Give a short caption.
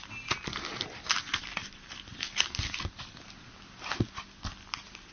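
Plastic sleeve pages of a trading-card binder being turned by hand, crinkling and rustling with many irregular small clicks.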